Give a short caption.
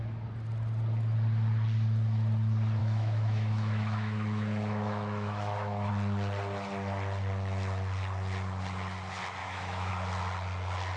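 Fixed-wing aircraft engine noise.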